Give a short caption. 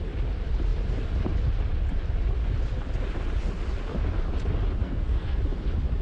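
Wind buffeting a GoPro HERO10's microphone at skiing speed, a steady heavy rumble. Over it, the hiss of skis sliding on snow swells and fades with the turns.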